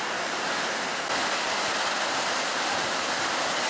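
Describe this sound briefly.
Ocean surf breaking and washing ashore, a steady rush of white water.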